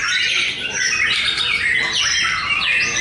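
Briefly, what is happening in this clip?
Caged white-rumped shamas (murai batu) singing, several at once, in a dense, unbroken stream of quick whistled phrases and fast pitch glides.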